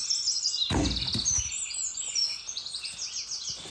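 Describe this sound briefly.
Forest birds chirping and singing throughout.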